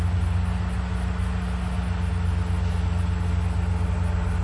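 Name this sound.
truck engine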